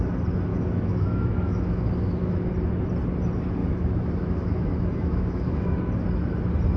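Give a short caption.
Steady ambient noise of a vast prayer congregation while the prayer is in a silent pause, with a constant low hum underneath and faint short high chirps now and then.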